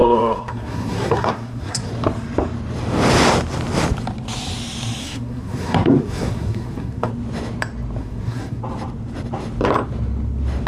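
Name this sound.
sharpening machine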